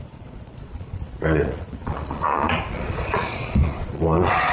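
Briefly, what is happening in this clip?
Short, quiet vocal sounds and breaths from people at a table, one of them breathy.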